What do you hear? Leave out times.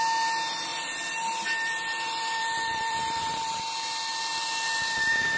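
A60L CNC router spindle running with a steady high whine as its bit mills a clear plastic sheet, over a steady hiss.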